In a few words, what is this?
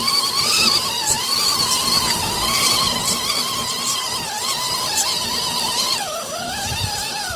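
RC truck motor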